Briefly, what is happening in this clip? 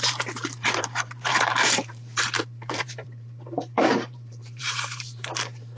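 A cardboard trading-card blaster box being opened and a plastic-wrapped card pack pulled out and torn open.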